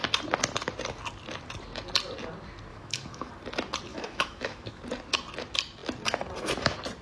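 Thin plastic snack bag crinkling as fingers dig food out of it, mixed with close-up chewing and crunching: many irregular sharp crackles.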